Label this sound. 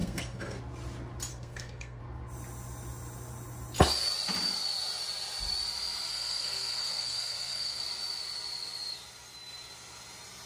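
gas torch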